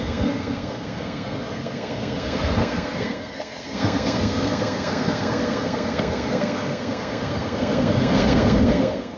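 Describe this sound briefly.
Small ocean waves breaking on a sandy beach and washing up the shore.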